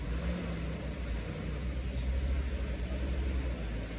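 Turbo-intercooled diesel engine of a 330 PS UD Trucks lorry running steadily at low revs close by, a loud, deep rumble.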